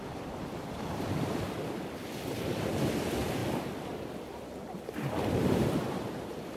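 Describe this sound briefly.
Ocean surf breaking on a beach, mixed with wind buffeting the microphone; the noise swells and falls several times.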